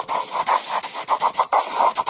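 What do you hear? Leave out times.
Rapid, repeated scratching and scrubbing on rusty engine parts during restoration work, in several short clips that break off abruptly.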